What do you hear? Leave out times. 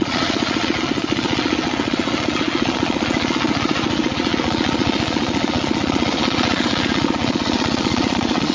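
Homemade engine-driven circular saw bench ripping a long, very old mahogany beam: the engine runs steadily under load with a fast, even pulse while the blade cuts through the wood.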